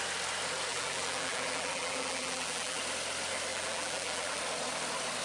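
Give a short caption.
Eicher 5660 tractor's three-cylinder diesel engine running steadily under load as it pulls a rotary tiller through wet paddy mud.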